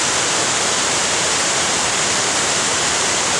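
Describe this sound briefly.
Waterfall rushing in a loud, steady, unbroken hiss of falling water.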